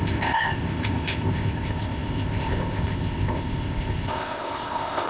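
Restaurant kitchen noise: a steady low rush with a sharp clink about half a second in. The rush drops away about four seconds in, and a couple of light knocks follow near the end.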